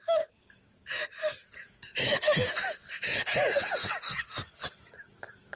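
A man laughing breathlessly in short gasping, wheezing bursts, building to a longer helpless run in the middle.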